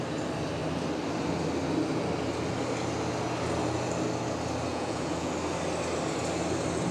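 Steady low rumble with a rushing hiss, heard aboard a moving ride boat.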